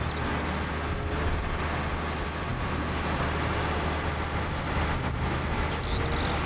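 Diesel engine of a concrete mixer truck with a pump boom, running steadily with a strong low rumble.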